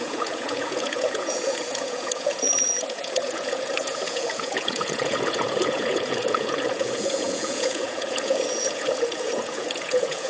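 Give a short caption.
Steady, continuous water noise with no speech, fluctuating in level throughout. A few brief faint high tones sound now and then.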